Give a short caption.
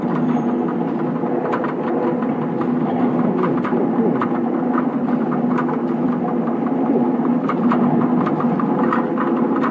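Automatic can filling and sealing line running.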